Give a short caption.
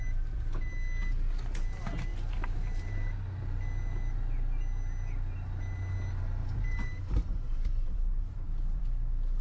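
Truck engine running at low revs, heard from inside the cab.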